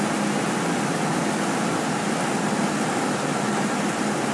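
A moving double-decker bus heard from inside: a steady engine hum under even road and running noise, with no change in pace.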